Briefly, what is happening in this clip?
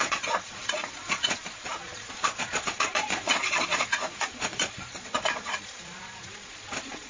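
A metal ladle scraping and clinking against the inside of an aluminium pressure cooker, stirring chopped onions and tomatoes as they fry, over a soft sizzle. The scrapes come in quick runs of strokes.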